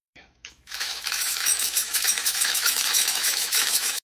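Manual hand-crank coffee grinder turned briskly, giving a continuous crunching rattle that starts about a second in.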